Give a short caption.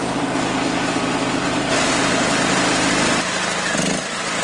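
Electric motor and hydraulic pump of a 9-ton vertical log splitter running steadily with a mains hum while the ram is worked.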